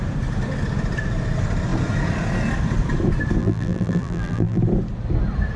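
Street traffic noise dominated by a motor vehicle engine running close by, a steady low rumble with a brief lull about four and a half seconds in.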